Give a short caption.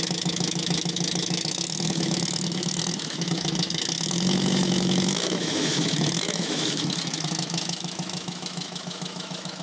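1973 VW Beetle's 1641 cc air-cooled flat-four engine running at idle with a chugging, tractor-like note.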